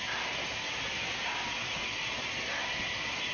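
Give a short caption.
Bulleid Battle of Britain class three-cylinder steam locomotive 34067 Tangmere pulling slowly away with its support coach.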